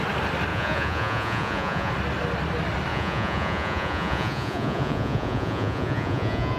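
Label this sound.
car horn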